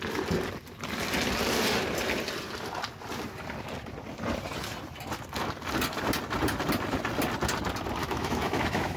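Shredded cassava pouring out of a woven plastic sack into a wheelbarrow: a steady rushing patter of falling wet shreds with the sack rustling, which stops about eight and a half seconds in.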